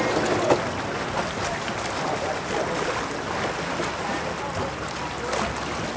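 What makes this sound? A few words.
waves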